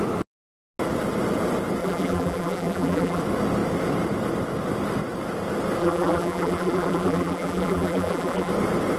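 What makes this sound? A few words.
diesel locomotive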